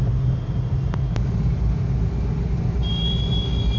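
Steady engine and road rumble heard from inside a moving car at night. Near the end a high-pitched horn sounds steadily for about a second.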